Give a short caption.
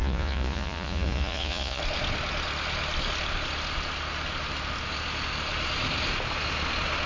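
Jet engines of a Boeing 737 MAX 8 (CFM LEAP-1B turbofans) at takeoff thrust on the takeoff roll: a steady low rumble that grows louder.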